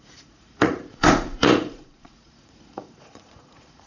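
Mallet striking a 3/16-inch round drive punch three times in quick succession, driving it through a thick cowhide belt strap, each blow ringing briefly. A faint single tap follows about a second later.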